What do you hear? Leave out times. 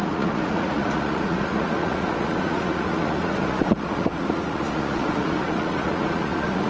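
Bus engine and road noise heard from inside the moving bus, a steady running hum.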